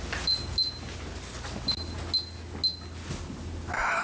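About five short, sharp clicks, each with a brief high-pitched ring, coming at irregular intervals over a steady low hum.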